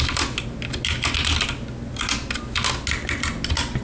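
Computer keyboard being typed on: several quick bursts of keystrokes with short pauses between them, typing out a line of code.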